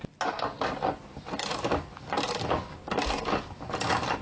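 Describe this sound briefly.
Socket ratchet clicking in short bursts of strokes with brief pauses between them, as nylock nuts are tightened onto square-headed bolts holding a mower's handle bracket.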